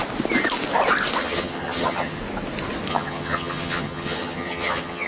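Chickens clucking in short scattered calls, with brief knocks and clatter among them.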